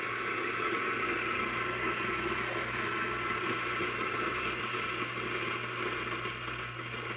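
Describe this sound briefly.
Eureka Mignon Zero flat-burr espresso grinder running steadily as it grinds a single 18 g dose of coffee beans.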